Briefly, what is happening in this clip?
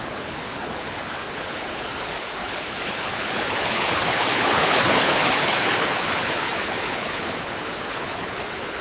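Ocean surf washing onto a beach.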